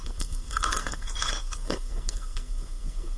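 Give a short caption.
Close-up chewing and crunching of crisp, crumbly food, with many short sharp crackles and bites over a faint steady low hum.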